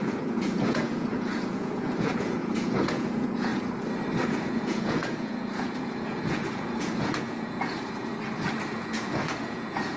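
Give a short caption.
CBP260 aluminium-PVC blister packing machine running.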